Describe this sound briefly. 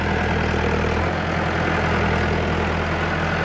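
Diesel tractor engines running steadily as a Massey Ferguson front-loader tractor works its bucket, loading manure into a spreader trailer.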